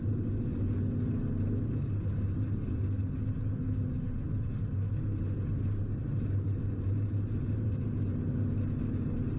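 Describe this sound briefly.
Ford Mustang GT convertible's V8 engine and exhaust running at a steady cruise, the note rising and falling gently with the throttle.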